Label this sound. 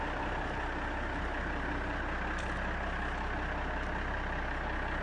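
tractor engine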